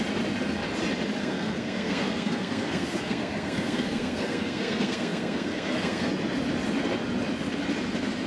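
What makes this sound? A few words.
freight train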